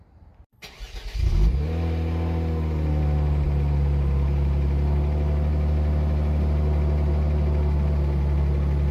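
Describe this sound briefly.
Two cold starts of a 2019 Kia Stinger GT2's twin-turbo 3.3-litre V6, heard at the exhaust tips. First on the stock exhaust.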